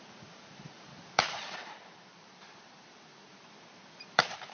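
Two shotgun shots from a 12 bore side-by-side, each a sharp bang with a short echoing tail, about three seconds apart.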